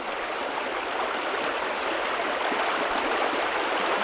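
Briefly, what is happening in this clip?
Rushing water of a small waterfall spilling over a stone weir.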